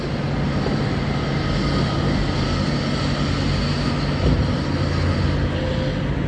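A motor vehicle's engine running with a low, steady rumble that comes up right at the start, over a hiss of city background noise.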